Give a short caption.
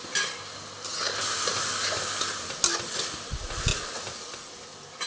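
Metal spatula stirring and scraping green onions and peas in a metal kadhai as they sizzle in a freshly added wet spice mix.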